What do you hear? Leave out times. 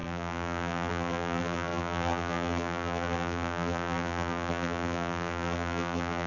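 Wind on the microphone: a steady rushing noise.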